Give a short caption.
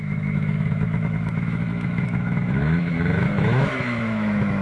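Honda Pilot off-road buggy engine revving hard again and again, its pitch climbing and dropping several times in quick succession.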